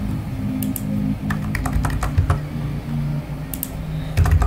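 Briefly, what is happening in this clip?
Computer keyboard typing: scattered, irregular key presses, over a low steady hum.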